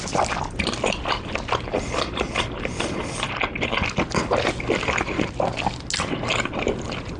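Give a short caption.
Biting into and chewing Korean blood sausage (sundae) close to the microphone: a steady stream of irregular wet mouth clicks, with a few louder bites along the way.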